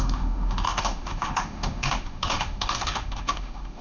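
Typing on a computer keyboard: an irregular run of quick keystroke clicks.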